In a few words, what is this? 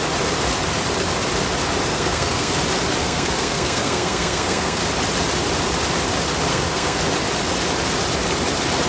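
river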